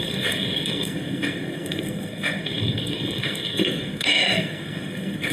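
Kitchen knife scoring the skin of a boiled pork knuckle: quiet cutting with a few light clicks, and one sharp click a little under 4.5 seconds in as the blade knocks the plate.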